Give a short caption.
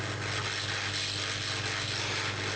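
Small brush scrubbing the leads of a surface-mount chip on a TV circuit board with cleaning liquid: soft, continuous rubbing over a steady low electrical hum.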